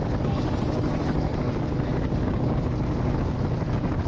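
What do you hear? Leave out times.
Titanium gyroplane in cruise flight, heard from the rear seat: its engine and propeller drone steadily with an even rush of air. The drone holds a constant pitch throughout.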